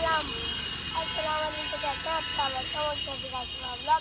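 City road traffic rumbling steadily, with a steady high-pitched tone held throughout and people's voices over it.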